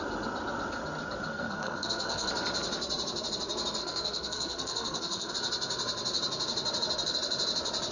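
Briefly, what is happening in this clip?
A Roundhouse live steam garden-railway locomotive running with its train: steady rapid exhaust chuffing and steam hiss, with the coaches' wheels rolling over the track.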